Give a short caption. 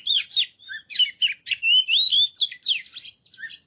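Oriental magpie-robin singing: a loud, unbroken run of quick, varied whistles and chirps, with short pauses a few times.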